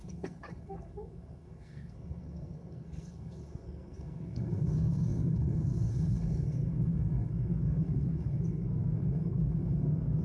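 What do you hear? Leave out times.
Steady low rumble of road and engine noise inside a moving car's cabin.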